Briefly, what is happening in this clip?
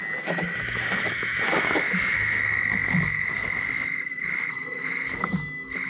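A Traxxas TRX-4M Defender micro crawler's small electric motor and gear drive whining steadily as it crawls over rocks, its low drive hum coming and going with the throttle.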